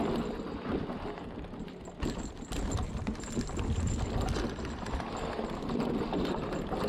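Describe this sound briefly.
Hardtail e-mountain bike riding down a dirt forest trail: rolling tyre noise over dirt and roots with the chain and frame rattling at every bump.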